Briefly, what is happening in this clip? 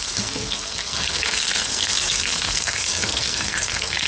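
Battered chicken fillets deep-frying in a wide pan of hot oil.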